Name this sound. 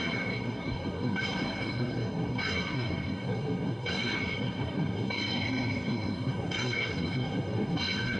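locomotive bell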